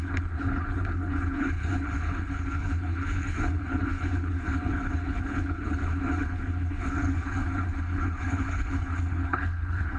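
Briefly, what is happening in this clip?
Steady low rumble of wind buffeting and road noise picked up by a bicycle-mounted action camera while riding at speed, with a steady higher hum on top.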